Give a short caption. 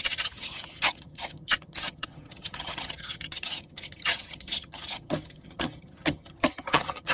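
A plastic wrapper crinkling and tearing as hands pull it open, a dense run of crackles.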